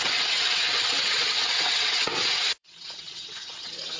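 Pork belly deep-frying in hot oil in an aluminium pot, a loud steady sizzle. It cuts off suddenly a little under three seconds in and comes back quieter.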